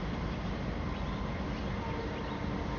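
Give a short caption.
Pacific National NR class diesel-electric locomotives running as they approach and pass, a steady engine drone that grows slowly louder.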